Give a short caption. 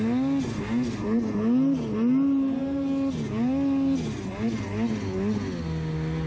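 Snowmobile engine revving up and down while riding through deep powder snow.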